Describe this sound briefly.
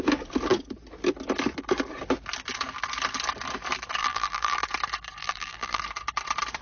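Long acrylic fingernails tapping, scratching and rummaging among objects in a car's centre console, with small hard items rattling and jangling. The clicks and scrapes come in dense runs with short pauses between them.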